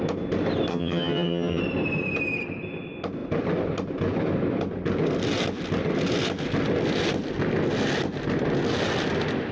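Fireworks going off at close range: a dense run of sharp bangs and crackling. About half a second in, a whistling firework sounds, falling in pitch for about two seconds.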